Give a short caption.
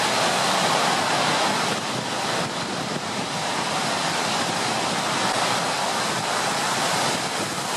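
Ocean surf washing in slow, rolling swells, blended with a steady bed of brown noise.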